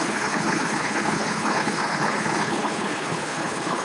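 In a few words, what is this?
fire engine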